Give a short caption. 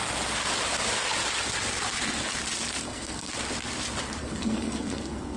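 Large sheet of bubble wrap rustling and crinkling as it is handled and draped over a metal frame.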